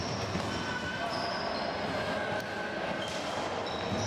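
Floorball play in a sports hall: players' sports shoes squeaking sharply on the hall floor, many short high squeaks at different pitches, over a steady echoing din of play.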